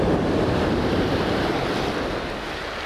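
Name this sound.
surf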